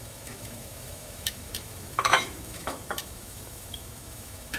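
Food sizzling steadily on a grill, with a few sharp clicks and clatters of utensils and dishes. The loudest clatter comes a little over two seconds in.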